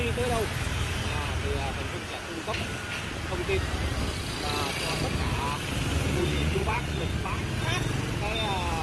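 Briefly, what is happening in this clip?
Steady low rumble of road, engine and wind noise from a vehicle moving through city street traffic.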